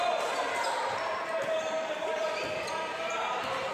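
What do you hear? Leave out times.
Basketballs bouncing on a hardwood gym floor, with many overlapping, indistinct voices echoing in the large hall.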